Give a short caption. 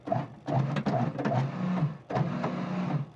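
Electric udon dough mixer running with a steady motor hum while liquid is poured in onto the flour with a rushing splash.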